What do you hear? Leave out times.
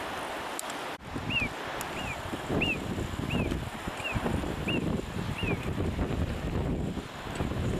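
Wind buffeting the microphone in uneven gusts, a low rumble throughout.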